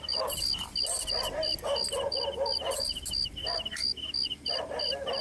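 Background animal sounds: faint wavering calls that come and go over a steady, evenly repeating high chirp about three times a second.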